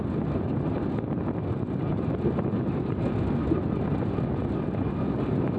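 Steady rush of wind and a motorcycle in motion on a paved road, the wind buffeting a handheld phone's microphone.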